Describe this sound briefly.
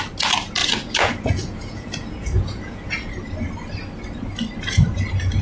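A deck of oracle cards being shuffled by hand.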